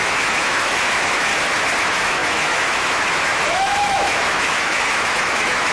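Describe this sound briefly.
Audience applauding and cheering, with a few short whoops rising out of the clapping.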